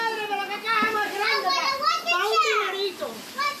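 Excited, high-pitched voices talking and exclaiming over one another, children's among them, with pitch sliding up and down near the middle.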